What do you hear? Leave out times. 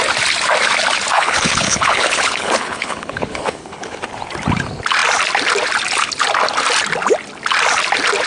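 Shallow water sloshing and splashing as a person wades and rinses a fish by hand, with scattered clicks and knocks throughout.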